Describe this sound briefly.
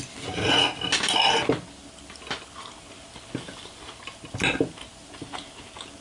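Fork and knife clinking and scraping on a plate while pancakes are cut and eaten.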